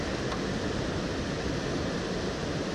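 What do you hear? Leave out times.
River rapids rushing over boulders: a steady, loud rush of water.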